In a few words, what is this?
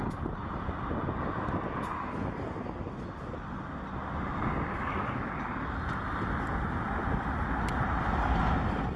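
siren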